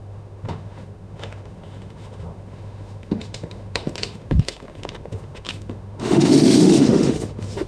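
Fabric bag rustling and crinkling with small scratches and clicks as a kitten scrabbles about inside it. Then comes a louder burst of rustling, about a second and a half long, as a golden retriever pushes into the bag.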